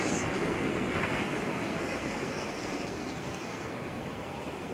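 Sea washing against shoreline rocks: a steady rushing surf noise that eases slightly in level.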